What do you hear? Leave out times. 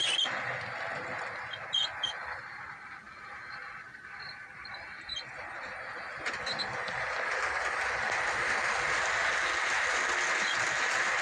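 Model railway trains running on the layout's track.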